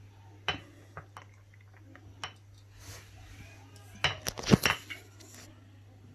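Glass clinks and knocks as a glass olive-oil bottle and a small glass jar are handled on a countertop while oil is poured over cloves and salt: a few sharp clicks early, then a louder cluster of knocks about four to four and a half seconds in.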